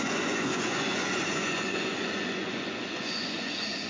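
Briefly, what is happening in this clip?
Amtrak GE P42DC diesel locomotive leading a passenger train past at speed: it builds up as it approaches.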